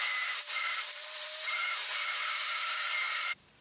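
A small electric motor runs steadily with a loud hiss and a thin whine, starting and stopping abruptly after about three and a half seconds.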